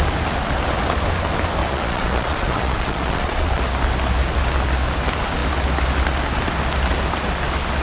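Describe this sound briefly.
Steady rain falling.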